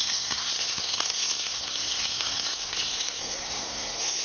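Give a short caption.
Pork belly and bone-in pork chops sizzling and crackling in oil on a large cast-iron cauldron-lid griddle, with many small pops in the hiss.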